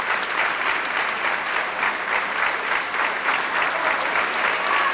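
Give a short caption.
Theatre audience applauding: a long, even ovation of many hands clapping.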